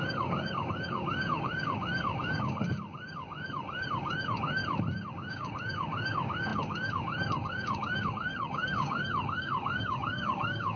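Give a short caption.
Police cruiser siren heard from inside the car, in a fast yelp.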